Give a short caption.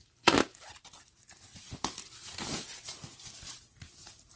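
Plastic shrink wrap being torn and peeled off a vinyl LP jacket, crinkling in irregular fits.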